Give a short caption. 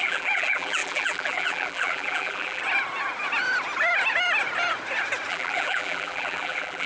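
A flock of birds calling: many short, overlapping calls throughout.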